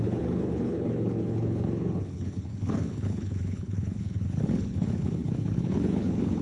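Ducati V4 R superbike's V4 engine running as the bike rolls slowly, its note dropping a little about one and a half seconds in, with brief throttle swells about two and a half and four and a half seconds in.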